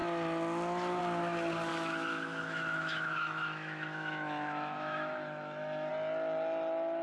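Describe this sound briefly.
Race car engines at high revs, rising and falling with the throttle: first a small sports prototype racer accelerating through a bend.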